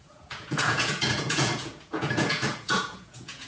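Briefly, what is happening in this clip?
Irregular knocks, clatters and rustling in a small room.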